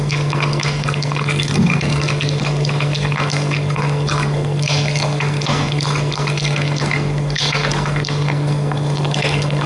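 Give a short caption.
A pit bull chewing and crunching on a raw chicken leg.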